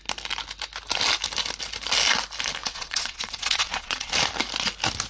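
Foil wrapper of a Pokémon TCG booster pack crinkling and tearing as it is ripped open and the cards are pulled out, a dense run of crackles that stops at the end.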